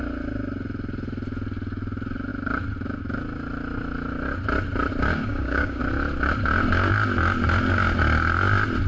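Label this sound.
ATV engine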